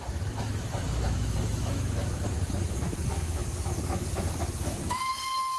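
Steam locomotive running with a loud, rushing rumble, then a single steady whistle blast of about a second and a half that dips slightly in pitch as it stops.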